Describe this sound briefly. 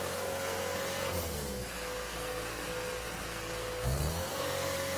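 Caterpillar 246C skid steer's diesel engine running, first idling steadily.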